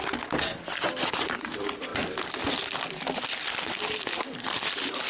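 Plastic shrink-wrap being torn and peeled by hand off a cardboard box of trading cards: a dense run of crinkling and crackling.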